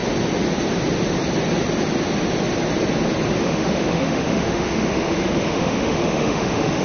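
Steady rushing roar of water pouring through the arches of a weir-like bridge, unbroken throughout.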